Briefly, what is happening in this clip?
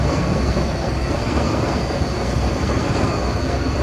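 Diesel engine of heavy construction machinery running steadily: a continuous low rumble.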